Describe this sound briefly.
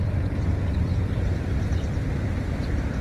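Steady low rumble of outdoor field ambience, with a fainter hiss above it.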